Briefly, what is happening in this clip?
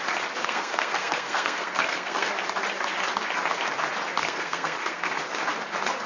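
Audience applauding: many hands clapping together in a dense, even clatter that breaks out suddenly and keeps going.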